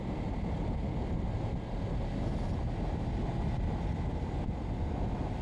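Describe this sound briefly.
Suzuki GSX250R's 248 cc parallel-twin engine running steadily through its standard exhaust while the bike is ridden along a road.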